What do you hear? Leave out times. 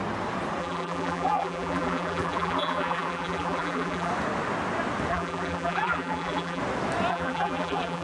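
Outdoor mini-football match sound.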